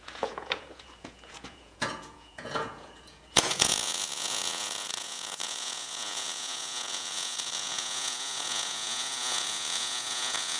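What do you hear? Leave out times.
MIG (wire-feed) welding arc running one continuous bead on steel tubing.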